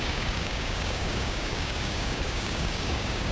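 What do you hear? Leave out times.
Steady wind noise on a helmet camera's microphone at the open door of a jump plane, mixed with the aircraft's engine noise.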